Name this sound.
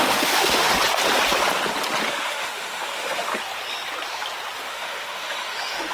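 creek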